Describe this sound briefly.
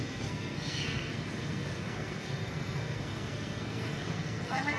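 Steady low rumble of distant street traffic.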